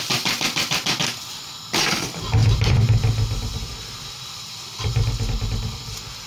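Sugar being sifted through a mesh sieve over an aluminium pot: the sieve is shaken with quick regular rattling taps, about eight a second, for a little over a second. Then a knock and low rubbing rumbles as the sieve is jostled on the pot, once more about five seconds in.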